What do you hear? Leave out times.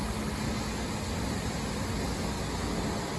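A rail wash train passing: its diesel-powered generator runs and high-pressure water jets hiss onto the rail heads to clean off leaf residue, over the rolling of the cars on the track. The sound is steady.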